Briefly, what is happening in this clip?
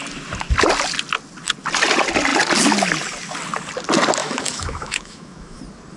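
Water sloshing and trickling against a small fishing boat's hull, in short irregular splashes.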